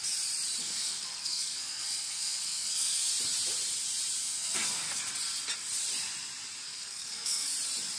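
DB-470PP plastic thermoforming machine running: compressed air hisses in long spells, starting under half a second in and again near the end, with a few short knocks from the mechanism in between.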